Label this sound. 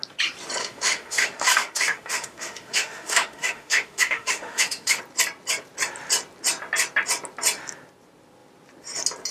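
bicycle headset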